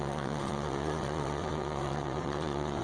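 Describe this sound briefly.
Outboard motor of a coaching launch running at steady speed.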